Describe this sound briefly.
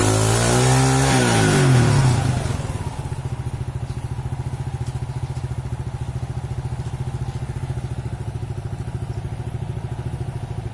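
Honda Astrea Grand's small four-stroke single-cylinder engine being revved by hand on the stand after a morning start, its pitch rising and falling in a string of throttle blips.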